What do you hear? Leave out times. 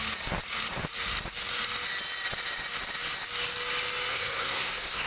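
Electric angle grinder grinding the steel oil pan around its drain plug seat: a steady high-pitched whine with scraping grinding noise.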